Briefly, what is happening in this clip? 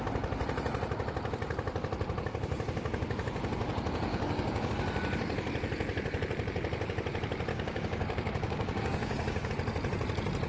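Diesel truck engine running close by, a loud, steady, rapid clatter, over the noise of heavy trucks passing on the highway.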